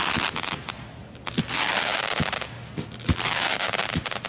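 Rocket Fireworks 'Wicked' 48-shot barrage cake firing shooting stars with tails, about three shots in a row. Each shot is a low thump followed by about a second of hissing and crackling as the star climbs.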